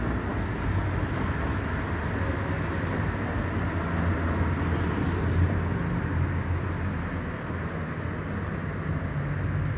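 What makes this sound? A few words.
traffic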